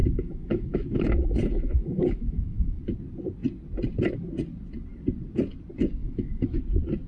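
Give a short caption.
Hens pecking at a red plastic feeder pan close to the microphone.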